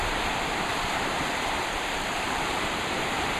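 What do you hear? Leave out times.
Small waves breaking and washing in over a shallow sandy shore, a steady surf wash that swells a little now and then, with wind rumbling on the microphone.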